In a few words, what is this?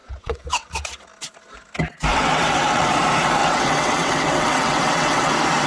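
blowtorch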